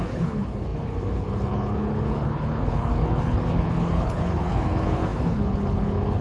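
Stock 2009 Toyota Tacoma pickup's engine under hard acceleration, heard from inside the cab. The engine note climbs steadily and drops twice as the transmission shifts up, about half a second in and again near the end.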